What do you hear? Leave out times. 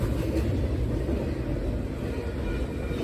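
Double-stack intermodal freight cars passing at speed close by: a steady, loud rumble of steel wheels on the rails, with clickety-clack over the rail joints.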